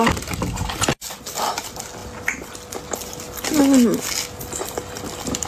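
Close mouth and eating sounds, with aluminium foil crinkling around a hot baked potato as it is handled, and a short spoken syllable about three and a half seconds in.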